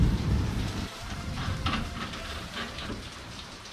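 Steady rain falling, with a low rumble of thunder in the first second.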